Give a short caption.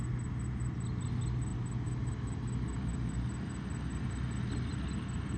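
Komatsu bulldozer's diesel engine running steadily.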